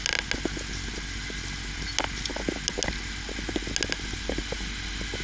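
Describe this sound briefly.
Steady low rumble with a faint hum, broken by a handful of short clicks and taps.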